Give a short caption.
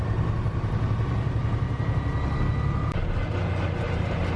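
1982 Mack R-Series truck's diesel engine pulling, heard from inside the cab.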